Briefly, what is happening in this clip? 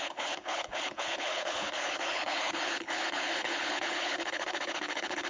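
Spirit box radio scanning through stations, giving a steady hiss of static chopped into rapid short fragments.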